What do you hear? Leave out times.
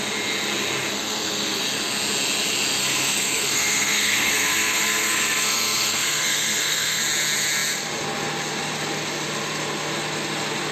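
Belt-driven workshop woodworking machine running steadily with a low hum.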